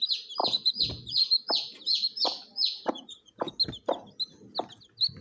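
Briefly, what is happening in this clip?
Newly hatched native country chicks (naatu kozhi) peeping in quick high runs that come in louder bursts, with the mother hen clucking among them.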